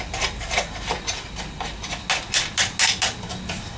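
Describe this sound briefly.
Light plastic clicks and taps as a quadcopter's landing-gear strut is handled and fitted to its plastic body.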